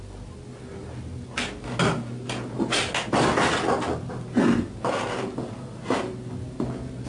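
A string of sharp knocks and clatters in a small room, with a door opening and shutting among them, over a low tape hum.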